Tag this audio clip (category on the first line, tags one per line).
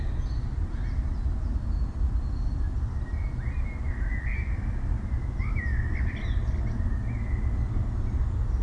Soundscapes > Nature
alice-holt-forest
natural-soundscape
phenological-recording